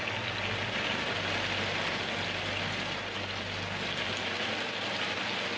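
Olive-oil pan sauce with sardines, cherry tomatoes and spinach sizzling steadily in a hot skillet as pasta is added and tossed.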